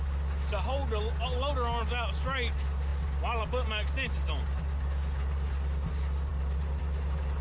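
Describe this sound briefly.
Engine of an old side-loader log truck idling steadily, a low even drone.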